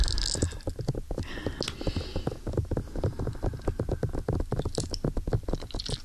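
Fingertips rubbing and tapping on the ears of a HeadRec Binal2 binaural microphone: a rapid run of soft, muffled, low thumps and rubs.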